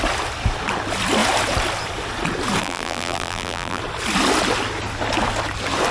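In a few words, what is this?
lake waves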